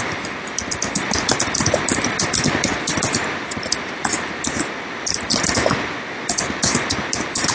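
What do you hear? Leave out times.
Typing on a computer keyboard: quick runs of key clicks.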